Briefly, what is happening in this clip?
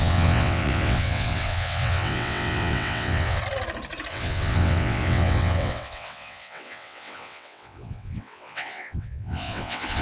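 Diesel tractor engine of a Sonalika 42 DI running hard on cage wheels stuck in deep paddy-field mud.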